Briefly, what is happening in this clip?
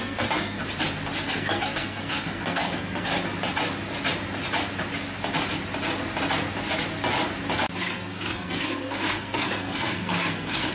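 A long-handled lathe tool cutting into a large log spinning on a wood lathe: a steady rasping scrape of the tool on the wood.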